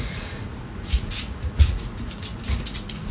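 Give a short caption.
Scattered light clicks and taps of makeup items being handled, with a few soft low thumps.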